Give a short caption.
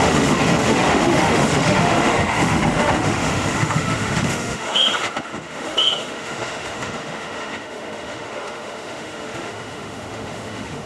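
Ex-Japanese 205-series electric commuter train sounding a short horn blast.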